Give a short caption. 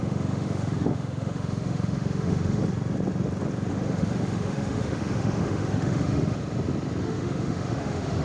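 Small motorcycle engine running steadily at low road speed, with scattered knocks and rattles.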